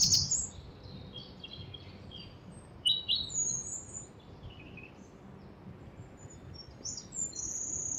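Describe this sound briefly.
Songbirds singing in bouts of high, rapid trills and chirps, with quieter stretches between them.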